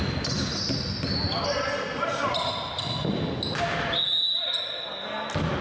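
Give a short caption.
Basketball game in a gym hall: a ball being dribbled on the wooden court, with short high sneaker squeaks and people talking and calling out through it.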